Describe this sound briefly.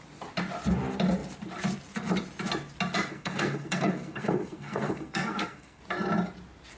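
Metal parts of an antique can-sealing machine clicking, knocking and scraping against each other as they are handled and fitted together: light, irregular knocks.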